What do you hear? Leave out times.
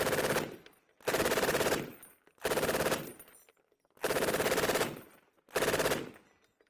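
M240B belt-fed machine gun, fitted with a Rugged Suppressors Razor 7.62 suppressor, firing eleven short bursts of automatic fire.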